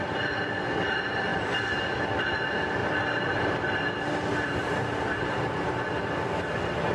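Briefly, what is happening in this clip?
Bombardier Acela Express trainset standing at the platform, its onboard electrical equipment giving a steady hum with a high electric whine of several held tones, over an even station din.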